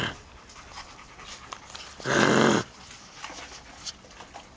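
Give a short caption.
Dogs growling and barking in short bursts.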